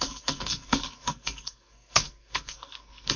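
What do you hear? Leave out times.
Typing on a computer keyboard: quick, uneven runs of key clicks with brief pauses between them.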